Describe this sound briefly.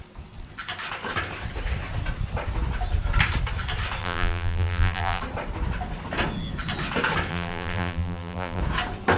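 Loose paving stones clacking and scraping against each other as they are set back into a stone patio by hand, in scattered short knocks over a steady low rumble.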